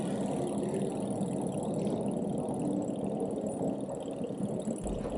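Loud, steady mechanical running noise of a vehicle or machinery, with a faint high whine above it; it starts abruptly, a deeper rumble joins about four and a half seconds in, and a few clicks come near the end.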